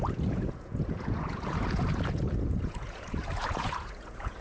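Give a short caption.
Small waves lapping and splashing against shoreline rocks in an irregular wash, with a low rumble of wind on the microphone.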